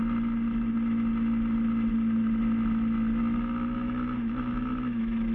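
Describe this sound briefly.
SSR 110 pit bike's single-cylinder four-stroke engine running at a steady cruising speed.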